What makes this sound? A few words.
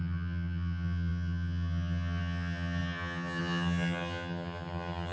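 passenger train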